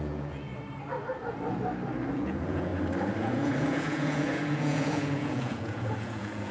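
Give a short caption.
Rally car engine revving hard as the car accelerates through the gears, the pitch climbing and dropping back at each shift several times over, with tyre noise on the loose surface.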